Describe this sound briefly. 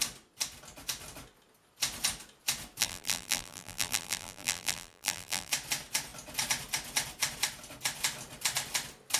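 1967 Olympia SM9 manual typewriter being typed on.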